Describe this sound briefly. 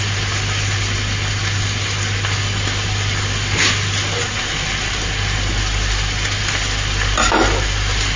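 Canned corned beef with onions sizzling in a non-stick frying pan: a steady frying crackle over a low hum.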